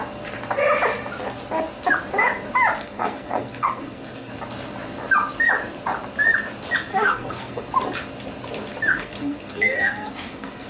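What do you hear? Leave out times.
One-week-old Border Collie puppies squeaking and whimpering: many short, high squeaks, most falling in pitch, coming in bunches with a few brief lulls.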